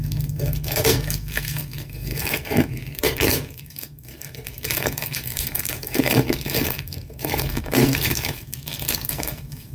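Clear plastic wrap being torn and peeled off a box of cards, crinkling irregularly, with a few sharper crackles: the loudest about half a second in, about three seconds in, and about seven and a half seconds in.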